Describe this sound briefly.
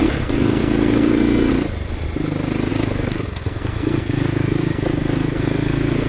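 Crossfire 250 dirt bike's single-cylinder four-stroke engine running under way, its pitch rising and falling with the throttle. Frequent short knocks and rattles break in as it rides the rough dirt trail.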